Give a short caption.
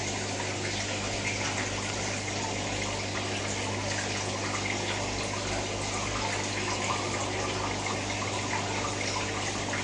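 Water trickling and dripping steadily, with small drips ticking through it, over a low steady hum.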